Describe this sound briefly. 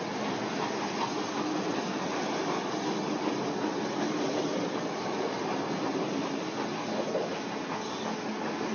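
Steam locomotive 3642 and its train of wooden passenger carriages passing close by, with steam hiss and a steady clatter of carriage wheels over the rail joints.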